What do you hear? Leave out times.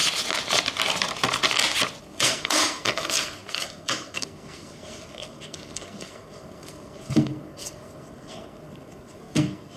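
A plastic snack bag of pork rinds crinkling and rustling as rubber-gloved hands handle and crumple it, mixed with crunching of the rinds.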